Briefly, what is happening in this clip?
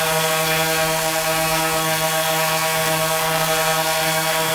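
A steady, unchanging pitched drone with many overtones, holding the same note and loudness throughout.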